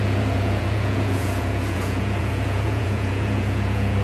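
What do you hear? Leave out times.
Steady low hum with an even background hiss: the room noise of a classroom.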